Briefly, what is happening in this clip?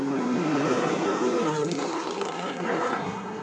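Ford 5.0 L Coyote V8 in a 1960 Ford F250 accelerating hard, its pitch climbing as it winds up through a gear.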